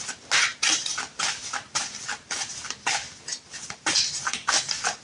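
Tarot cards being shuffled by hand: a run of short, irregular rustles and slaps, a few per second.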